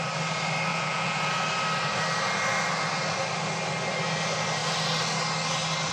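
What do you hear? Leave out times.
Airbus A320-family airliner's twin jet engines running at low thrust as it taxis past.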